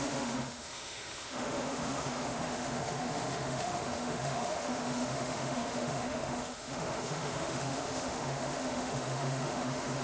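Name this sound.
running water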